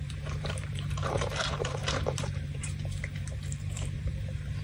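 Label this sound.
cat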